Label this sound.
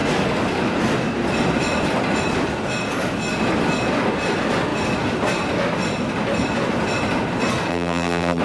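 train horn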